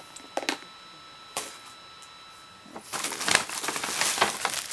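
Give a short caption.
Craft supplies being handled on a tabletop: scattered clicks and light knocks of plastic items being picked up and set down.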